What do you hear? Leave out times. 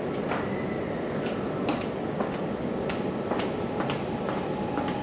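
Electric metro train on the Cát Linh–Hà Đông line (Hanoi Metro Line 2A), a steady rumble with many scattered sharp clicks and knocks.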